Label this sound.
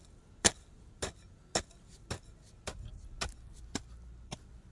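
knocking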